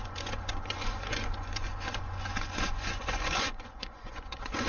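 Scraping and rustling handling noise, a run of short scuffs and clicks, over a low steady hum that stops about three seconds in.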